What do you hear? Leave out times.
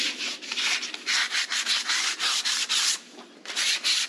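Hand sanding a wooden mold plug with a sanding sponge.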